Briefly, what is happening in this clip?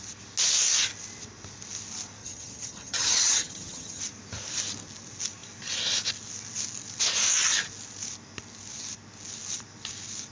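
Silicone spatula scraping and pressing through crumbly green tea cookie dough against the side of a mixing bowl, as flour is folded into the butter dough.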